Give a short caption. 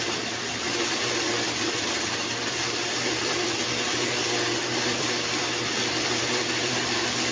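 Red bullet-style personal blender: a few clicks as the cup is pressed onto the motor base.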